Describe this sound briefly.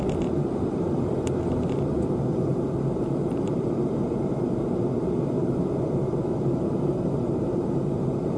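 Steady rumble of a moving car heard from inside its cabin: tyre and road noise with the engine running at an even speed.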